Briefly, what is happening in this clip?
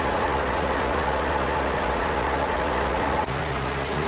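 Diesel engine of a snow-clearing motor grader running steadily.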